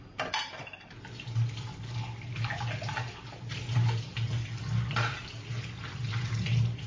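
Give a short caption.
Dishes being washed at a stainless-steel kitchen sink: tap water runs and splashes into the basin while cups and plates clink and clack against it.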